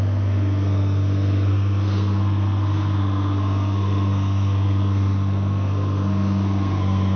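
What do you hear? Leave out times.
Steady low hum of a running motor vehicle engine, holding one pitch.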